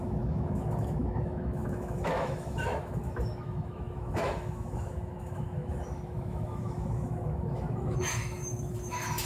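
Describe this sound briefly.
Toyohashi Railroad Mo 780 tram heard from inside as it rolls slowly into its terminus.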